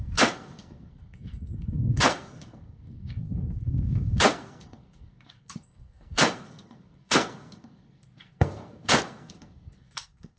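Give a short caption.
Romanian WASR-10 rifle, an AK-47 variant in 7.62×39 mm, fired semi-automatically.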